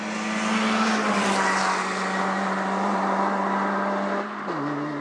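Race car engine at high revs as the car climbs past, loudest about a second in. Its note drops sharply just after four seconds in.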